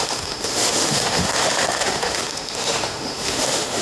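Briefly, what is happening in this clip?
Plastic bags crinkling and rustling in irregular bursts with small clicks as offerings are handled and set out on a concrete floor, over a faint steady high-pitched tone.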